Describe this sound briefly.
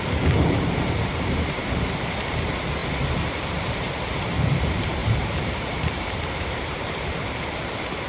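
Steady rain falling on a flooded concrete slab, an even hiss of drops and splashes.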